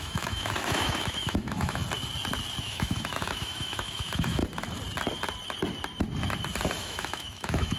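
Consumer fireworks going off: a dense run of pops and crackles with several sharper, louder bangs among them.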